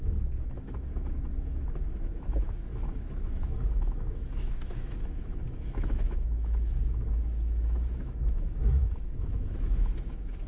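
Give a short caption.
Jeep Wrangler driving slowly over a snowy off-road trail: a steady low engine and drivetrain rumble, with scattered knocks and clicks.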